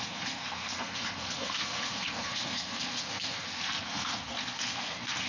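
Whiteboard eraser wiping marker off a whiteboard in repeated back-and-forth strokes, a rubbing swish about two or three times a second.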